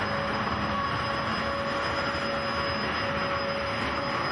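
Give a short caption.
Dyson vacuum cleaner running steadily: an even motor-and-airflow noise with a constant whine.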